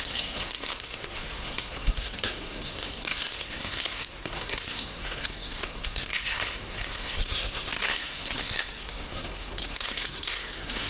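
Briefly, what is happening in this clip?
Gym chalk being crushed and crumbled by hand: a dense, continuous crunching with fine crackling from chunks breaking and powder being squeezed.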